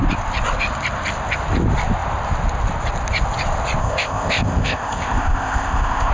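A rubber squeaky ball being chewed in a dog's mouth, giving many short, irregular squeaks in quick runs. A few low thuds knock on the microphone.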